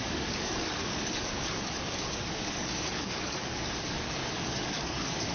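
Heavy wind-driven rain pouring down in a violent storm, a loud, steady wash of noise.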